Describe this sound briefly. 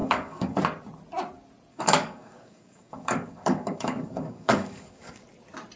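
Adjustable wrench clicking and knocking against the water-inlet hose nut and the sheet-metal back panel of a washing machine as the nut is tightened lightly.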